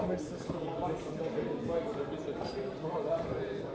Quartier du Biéreau, Ottignies-Louvain-la-Neuve, Belgique - Pause between two courses
A pause between two courses in the big auditoire called Croix du Sud.
11 March 2016, 14:55